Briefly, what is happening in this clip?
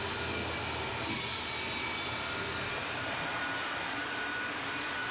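A fan or blower running steadily: an even, loud whoosh with a thin whine held through it.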